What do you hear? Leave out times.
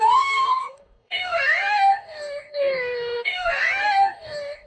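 A girl wailing and crying in a high voice, several drawn-out cries that rise and fall in pitch, the last held long. It is put-on crying, acted for a prank.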